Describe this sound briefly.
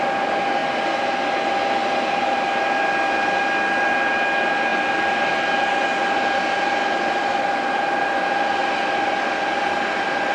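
Jet aircraft engine running steadily: a constant high whine over an even rushing roar, with no change in pitch or level.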